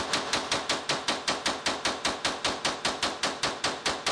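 Ported Glock 17 9mm pistol fired in a fast, steady string of about twenty shots, four to five a second, each shot sharp with a short echo.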